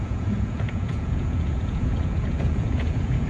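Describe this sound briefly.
City bus heard from inside while driving: a steady low engine and road rumble.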